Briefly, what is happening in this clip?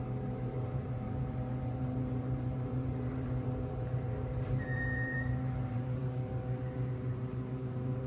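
KONE hydraulic passenger elevator riding down, heard from inside the cab: a steady electric hum throughout.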